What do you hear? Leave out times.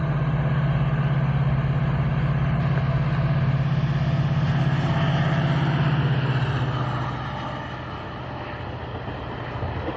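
EMD WDP-4D diesel locomotive's two-stroke engine running under load as it approaches with an express.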